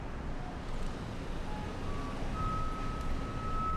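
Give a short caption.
Outdoor city traffic noise with a steady low rumble.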